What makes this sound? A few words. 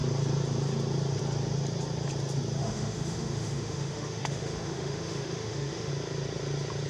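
engine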